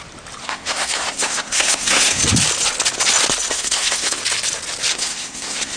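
Rapid crunching steps on snow with rustling, building up about a second in and loudest in the middle.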